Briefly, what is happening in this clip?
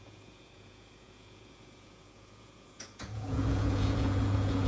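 A steady low hum with a light hiss.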